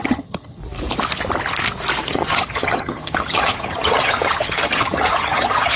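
Muddy water sloshing and splashing in a plastic bucket as a hand scrubs a plastic toy car in it, with many irregular splashes and drips; it starts about half a second in.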